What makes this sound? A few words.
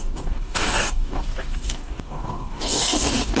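eating noodles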